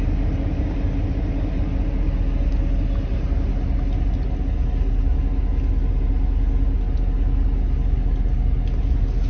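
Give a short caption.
2020 Chevrolet Silverado 1500 pickup's engine idling, heard from inside the cab as a steady low rumble.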